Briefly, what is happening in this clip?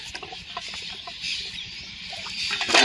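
Splashing in shallow pond water as a freshly caught fish is handled and put into a water-filled aluminium pot.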